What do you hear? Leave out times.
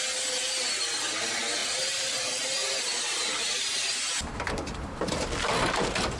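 Angle grinder cutting through the steel door hinges of a VAZ-2101, a steady high hiss with a faint whine.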